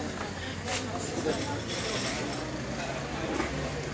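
A bus engine idling with a steady low hum, under the talk of a crowd standing around it.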